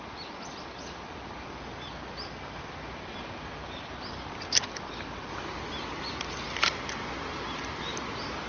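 A bird repeating short, high chirps over a steady outdoor noise, with two sharp clicks about five and seven seconds in.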